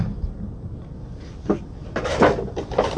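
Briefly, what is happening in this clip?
Rigid clear plastic packaging and card being handled and put down: scattered sharp clicks.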